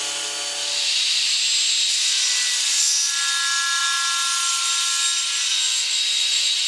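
A thickness planer runs with a steady hum for about a second. A table saw then takes over, running steadily as it crosscuts a block of oak.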